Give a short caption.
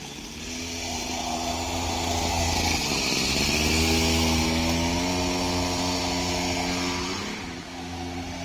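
Small dirt bike engine running.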